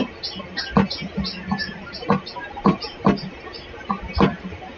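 A stylus tapping and clicking on a tablet screen as a word is handwritten. The sharp clicks come irregularly, one at each pen stroke.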